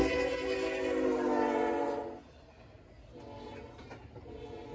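Freight locomotive air horn blowing loudly for about two seconds and cutting off sharply, then sounding again more faintly about a second later, over the rumble of double-stack container cars rolling past.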